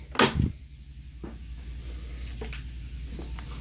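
A single sharp clack about half a second in as parts of a disassembled LCD projector are handled and set down, followed by faint small clicks and rubbing over a low steady hum.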